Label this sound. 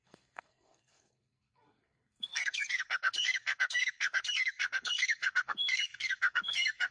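francolin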